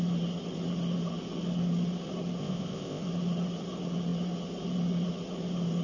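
Steady low electric motor hum from an idling industrial sewing machine, swelling and fading slightly about once a second.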